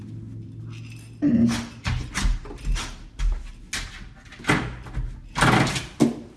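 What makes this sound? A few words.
dog pawing door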